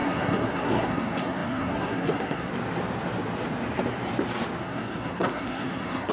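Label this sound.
metal parts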